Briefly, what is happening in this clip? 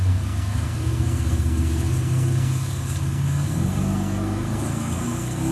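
Low steady hum of a microwave oven running off a sine-wave inverter that is drawing over 100 amps from the battery bank.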